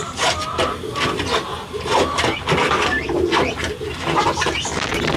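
Pigeons cooing among other birds calling in farm pens, with scattered short calls and a brief louder sound near the end.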